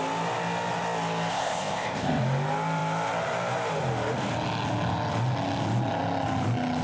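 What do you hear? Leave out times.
Naturally aspirated big-block Chevy V8 in a mud truck running under heavy throttle through a mud pit.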